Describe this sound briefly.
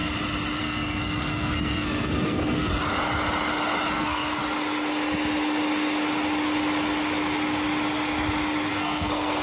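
Steady whir of an electric motor with a constant low hum, typical of a fan or blow dryer.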